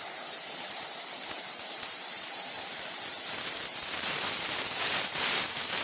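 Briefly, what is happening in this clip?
Hypertherm MAXPRO200 plasma torch cutting metal plate on a CNC table.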